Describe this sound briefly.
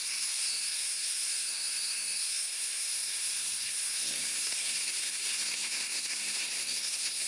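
High-pressure air venting from a small diving cylinder's valve and filling hose in a loud steady hiss.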